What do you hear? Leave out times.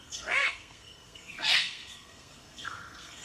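Palm cockatoos calling.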